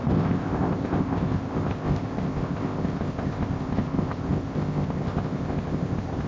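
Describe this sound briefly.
A boat pushing through broken ice: a loud, steady rumble with a dense crackle of ice floes grinding and breaking against the hull.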